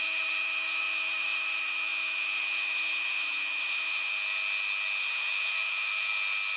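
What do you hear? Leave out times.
Biltema rotary tool running as the spindle of a 3D-printed CNC router, milling a shape out of foam board with a steady whine.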